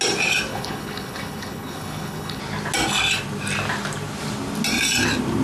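Metal cutlery clinking and scraping against a plate while eating. It comes in three short bouts: just after the start, about three seconds in, and near five seconds.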